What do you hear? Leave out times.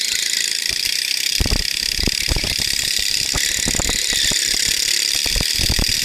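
Racing kart engine running hard under the onboard camera, its high whine dipping briefly several times as the throttle eases, with steady low buffeting and rattling on the microphone.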